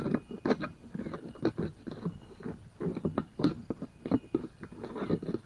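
Irregular crackling clicks and rustles close to the microphone, loudest a little past halfway, as a large grasshopper moves on stems and grass inside a clear plastic enclosure.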